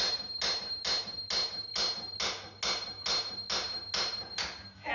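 Hammer blows on the steel front suspension of a Subaru Forester, evenly paced at about two strikes a second, with a thin metallic ring carrying between them. The blows stop shortly before the end.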